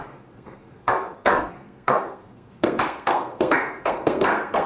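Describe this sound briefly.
A slow clap from a small group.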